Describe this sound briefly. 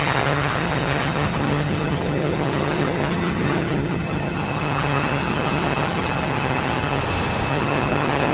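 Jet airliner engines running with a loud, continuous roar.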